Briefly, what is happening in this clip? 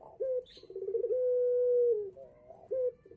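Puter pelung, a long-cooing Barbary dove strain, cooing in a repeated phrase: each time a short note.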